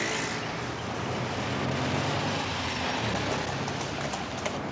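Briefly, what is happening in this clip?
Steady rumble and hiss of motor vehicles, the low engine note shifting in pitch now and then.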